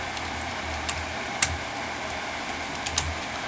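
A few scattered keystrokes on a computer keyboard, separate sharp clicks at uneven intervals over a low steady hum.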